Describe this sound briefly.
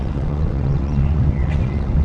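Outdoor pond-side ambience.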